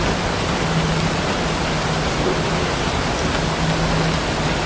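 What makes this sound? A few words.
rain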